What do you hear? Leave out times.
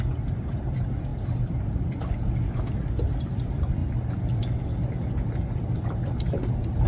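Ambience at anchor: a steady low rumble with scattered small splashes of water lapping against the hull.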